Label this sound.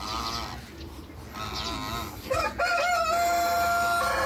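rooster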